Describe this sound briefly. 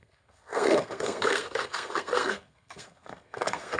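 Cardboard packaging being handled.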